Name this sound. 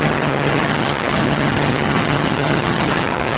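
wind noise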